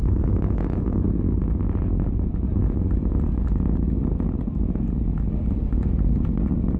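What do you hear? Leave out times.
Atlas V rocket's launch roar reaching the spectators: a loud, steady deep rumble.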